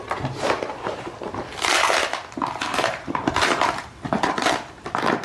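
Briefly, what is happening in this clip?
Dogs ripping and nosing through a cardboard box: an irregular run of tearing, crackling and crunching cardboard.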